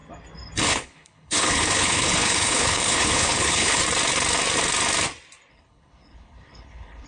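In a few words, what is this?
air rifle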